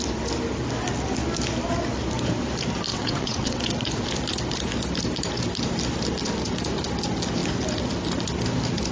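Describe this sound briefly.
Hedgehog eating a strawberry: faint, quick, irregular wet smacking and clicking of its chewing, coming in denser runs.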